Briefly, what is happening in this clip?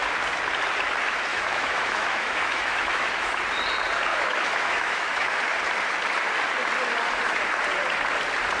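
Audience applauding steadily after a concert.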